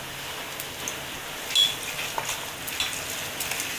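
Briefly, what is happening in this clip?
Hand mixing washed rice and flattened rice (poha) in a stainless steel bowl: soft wet rustling.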